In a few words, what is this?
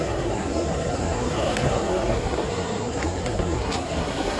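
wind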